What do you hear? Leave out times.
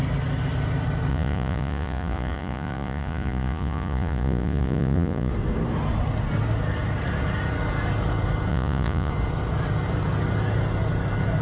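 Car engine running steadily, with a low, even sound.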